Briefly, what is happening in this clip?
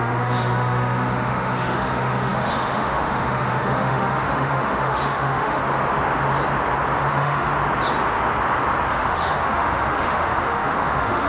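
Steady background roar of distant city traffic.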